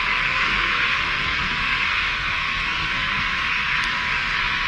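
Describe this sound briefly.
Antonov An-124-100's four D-18T turbofans running at idle while the freighter waits lined up for takeoff.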